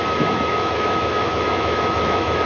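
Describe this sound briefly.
Mainline diesel-electric locomotive idling at a standstill, close by, with a steady high-pitched whine over the engine drone.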